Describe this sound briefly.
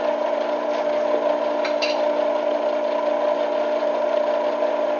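Benchtop metal lathe running at a steady speed with its chuck spinning an acrylic pipe-stem blank, giving a constant, even machine whine.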